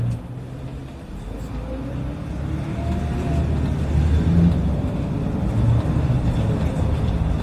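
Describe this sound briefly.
Kanachu route bus engine and road noise heard from inside the bus as it drives.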